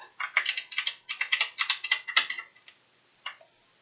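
Computer keyboard keys being typed in a quick run of keystrokes lasting about two seconds, then a single keystroke near the end.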